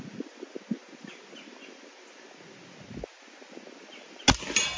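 A single .45 ACP shot from a Reising Model 50 submachine gun fired on semi-auto, about four and a half seconds in, after quiet outdoor air. A ringing tone follows the shot and carries on.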